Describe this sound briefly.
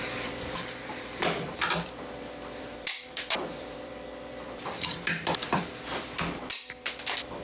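Irregular sharp metallic clicks and snaps from pliers working stainless steel leader wire as it is twisted into a lure's wire eye.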